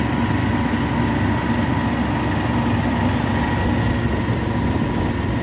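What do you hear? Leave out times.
Hitachi ZX350LC-3 excavator's Isuzu 6HK1 six-cylinder diesel engine running steadily.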